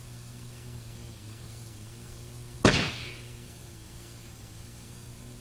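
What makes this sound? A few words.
gunshot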